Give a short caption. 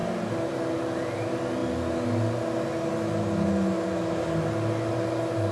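Closed-loop stepper motors driving the ballscrew axes of a CNC-converted PM-25MV mill through a program of moves. A whine rises and falls in pitch as the axes speed up and slow down, over a steady machine hum.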